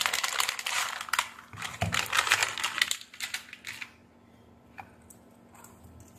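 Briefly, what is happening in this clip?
A plastic zip bag crinkling and rustling in irregular bursts as it is handled and opened.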